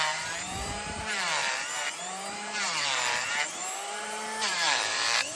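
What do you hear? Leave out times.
Handheld electric planer shaving down a hoof. Its motor pitch sags each time the blade bites into the horn and picks back up between cuts, again and again, with a harsh rasp on every pass.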